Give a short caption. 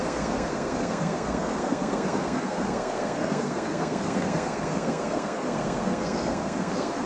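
Steady rush of a fast-flowing river current, even and unbroken.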